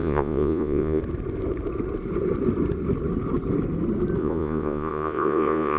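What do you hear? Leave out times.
Steady, muffled underwater wash picked up by a camera held below the surface.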